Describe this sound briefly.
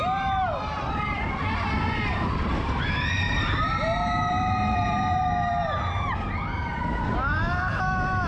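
Roller coaster riders screaming in long, held, rising and falling cries, over the steady low rumble of the moving coaster train.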